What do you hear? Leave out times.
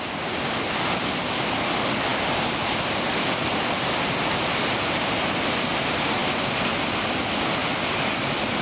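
Júcar river white water rushing steadily over a weir and down a concrete channel, loud and unbroken.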